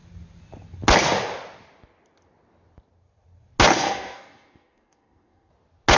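Three shots from a short-barrelled .380 ACP pistol firing Buffalo Bore 90-grain rounds, each followed by a short echo. The shots come a little over two seconds apart.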